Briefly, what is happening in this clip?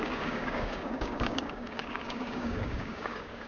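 Mountain bike riding down dirt singletrack: a steady rush of knobby tyres rolling over dirt and rock, with the bike rattling and several sharp knocks as it goes over bumps.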